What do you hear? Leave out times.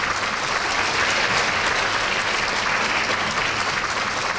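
Audience in a large lecture hall applauding steadily.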